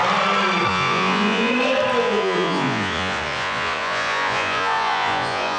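Basketball game in a gymnasium: basketballs bouncing on the hardwood floor and sneakers moving over a steady murmur of crowd chatter. In the first half a long drawn-out call rises and then falls in pitch.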